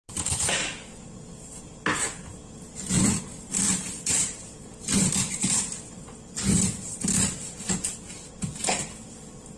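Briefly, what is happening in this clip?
Kitchen knife cutting kernels off an ear of fresh corn onto a wooden cutting board.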